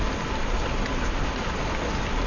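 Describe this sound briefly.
Steady rain falling on grass, trees and a dirt road, an even hiss throughout.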